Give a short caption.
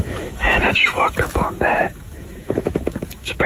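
A person whispering faintly, in short phrases with pauses between them.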